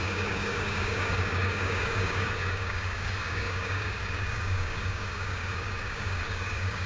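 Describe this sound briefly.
Yamaha FZ6R's 600 cc inline-four engine running steadily while the motorcycle cruises, mixed with wind and road noise.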